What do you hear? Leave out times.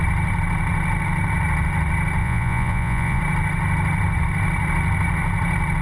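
KTM 990 SMR's V-twin engine and exhaust running steadily as the bike is ridden, picked up from right beside the muffler.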